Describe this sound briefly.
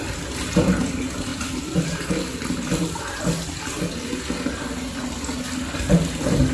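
Kitchen tap running into a stainless steel sink while hands rinse cut catfish pieces under the stream, the water splashing as it is worked.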